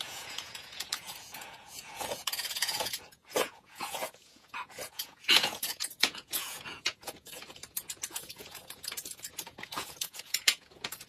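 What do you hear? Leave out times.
Close-miked eating sounds: chewing and slurping, with many small clicks of spoons and chopsticks against glasses and dishes. Corn soup is stirred and sipped from glasses.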